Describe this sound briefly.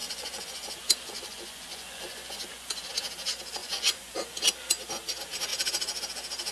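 Small metal scraper scratching old gasket material off the top flange of a cast iron air-compressor cylinder: faint, intermittent scraping strokes with a few sharp clicks of metal on metal.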